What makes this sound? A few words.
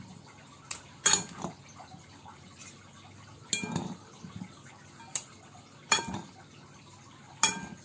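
cutlery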